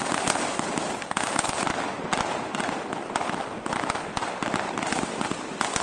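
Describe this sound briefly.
Silver-waterfall (Niagara) fireworks burning along a line.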